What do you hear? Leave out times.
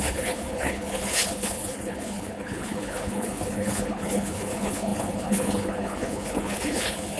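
Thin disposable vinyl gloves crinkling now and then as they are pulled onto the hands, over a steady hum.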